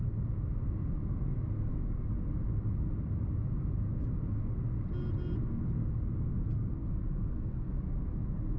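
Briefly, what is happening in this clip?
A 2009 Hyundai i20 with the 1248 cc four-cylinder petrol engine, driving along at an even pace: a steady low rumble of engine and road noise.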